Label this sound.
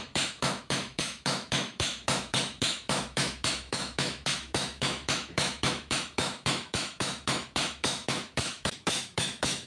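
hammer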